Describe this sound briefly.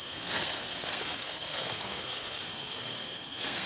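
A few knocks and rustles of handling.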